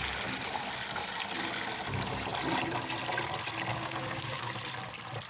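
Liquid pouring and trickling steadily: thick sweet potato starch batter running off a spoon into a bowl.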